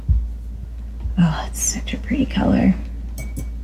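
A woman whispering quietly to herself for about a second and a half in the middle, too soft to make out words. A soft low thump comes just after the start and a couple of faint clicks near the end.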